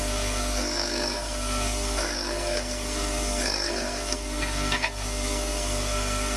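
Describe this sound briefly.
Bench grinder with a 150 mm wheel running with a steady hum.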